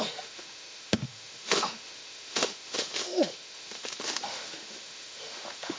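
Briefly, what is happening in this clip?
A machete chopping into a wet, rotting log.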